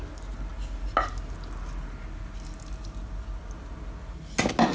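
A wooden spoon knocking against a non-stick frying pan as filling is scraped out of it: one sharp knock about a second in, then a quick cluster of knocks near the end, the loudest.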